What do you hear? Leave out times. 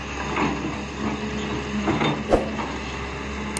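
Caterpillar 320L hydraulic excavator's diesel engine running steadily as the machine digs sand, with scattered knocks and scrapes from the bucket and arm.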